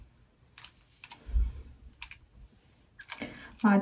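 A few light clicks from a curling iron's clamp and handle as it is worked through a lock of hair, with a soft low thump about one and a half seconds in. A woman's voice starts near the end.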